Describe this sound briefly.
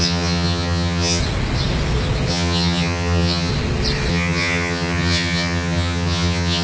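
Many small birds chirping, short high chirps coming thick and fast, over a steady low rumble.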